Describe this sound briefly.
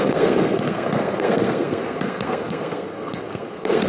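A 100-shot 0.8-inch consumer firework cake firing in a rapid, unbroken barrage.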